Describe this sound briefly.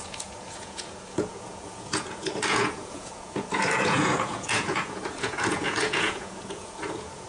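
Plastic K'nex rods and connectors clicking and snapping together as they are handled, as irregular sharp clicks with a few longer stretches of rustling plastic.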